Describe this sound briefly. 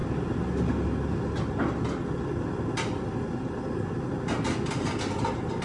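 Steady low rumble with scattered knocks and clatters of things being handled.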